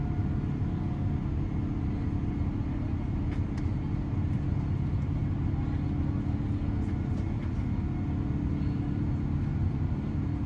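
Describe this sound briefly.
Steady engine and airflow noise heard inside the cabin of a Boeing 787-9 airliner.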